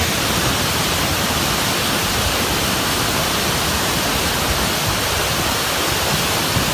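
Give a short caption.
Muddy flash flood carrying branches and brush pouring over a rock ledge: a steady, unbroken rush of water.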